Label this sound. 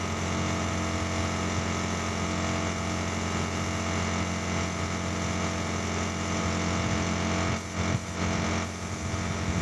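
spray gun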